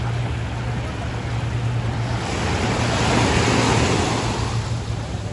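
Small surf breaking and washing up a sandy beach. One wash swells louder about two and a half seconds in, then draws back.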